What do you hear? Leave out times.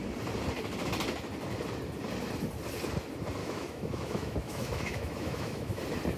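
A train passing at speed.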